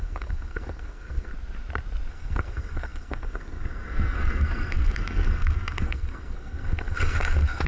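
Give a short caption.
Snowboard sliding and carving over chopped-up, tracked snow, its edge scraping in swells of hiss, with low wind rumble on the GoPro microphone. Sharp clicks and knocks run throughout.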